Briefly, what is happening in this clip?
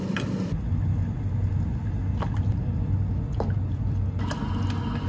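Home cooking sounds in a run of short cuts: tofu sizzling in oil in a frying pan, a soy sauce and mirin sauce bubbling while a spoon stirs it in a saucepan, and thick udon noodles going into a pan, with scattered clicks and taps of utensils on the pans.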